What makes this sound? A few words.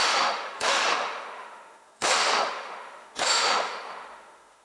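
pistol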